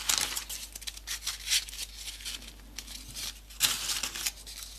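Folded paper triangle pieces rustling and crinkling as they are handled and pushed into the pockets of a modular 3D origami model, in irregular short scrapes; the loudest comes about four seconds in.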